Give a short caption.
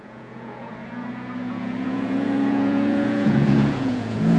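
Race car engines revving hard and changing gear as cars drive up the course and pass close by. It comes in three separate takes.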